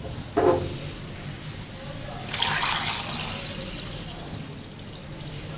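Water poured from a jug into a steel saucepan of whole tomatoes: a loud splashing pour for about a second, then a thinner trickle running on. A short knock comes less than a second in.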